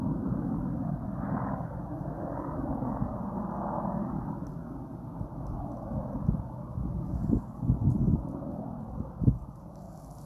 Apache helicopter flyover , windy day